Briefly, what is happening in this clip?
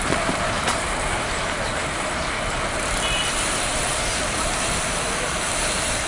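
Steady city street traffic and road noise, heard from a moving bicycle, with no single sound standing out.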